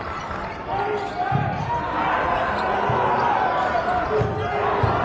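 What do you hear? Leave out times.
Basketball bouncing on a hardwood court during live play, with the voices of players and spectators in the arena.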